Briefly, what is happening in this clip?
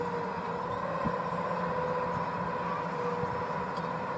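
Electric drive motor of a 1947 Allis-Chalmers G tractor converted to battery power, running with a steady whine as the tractor drives along the rows.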